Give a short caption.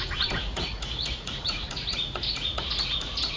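High chirping chorus of jungle wildlife.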